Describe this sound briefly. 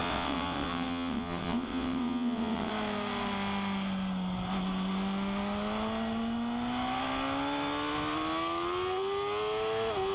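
Suzuki GSX-R 1000 K8's inline-four engine ridden hard, heard from the rider's seat over wind rush. The engine note holds high, climbs, falls and climbs again through the corners.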